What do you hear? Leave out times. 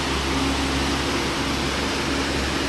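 Fast-flowing river rapids: a steady, even rush of whitewater with a low rumble underneath.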